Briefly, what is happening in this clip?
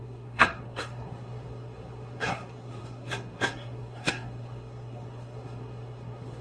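Metal bench scraper knocking and scraping on a granite countertop while shortcake dough is cut, stacked and patted by hand: scattered sharp clicks and taps, about fifteen in all, over a faint low hum.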